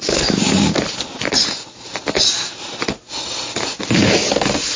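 A toddler chewing and smacking on mandarin orange segments, with irregular small clicks and rustles.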